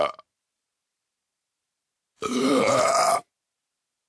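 A man burping twice: a short burp right at the start, then a longer, louder one lasting about a second midway through.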